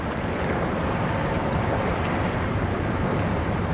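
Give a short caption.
Steady rush of water from a passing bulk carrier's bow wave and wake, mixed with wind buffeting the microphone.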